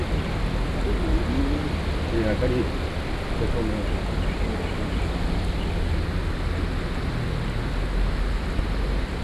東安古橋, Guanxi Township - Under the old bridge
Under the old bridge, Traffic sound, Stream sound, sound of the birds